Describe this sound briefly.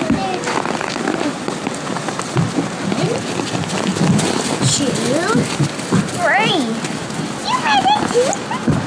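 Crunching steps on packed snow throughout.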